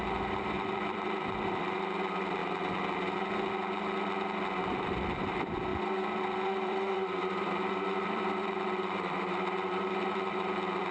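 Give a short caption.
Tricopter's three electric motors and propellers buzzing steadily, heard from its onboard camera, with the pitch wavering slightly as the throttle changes.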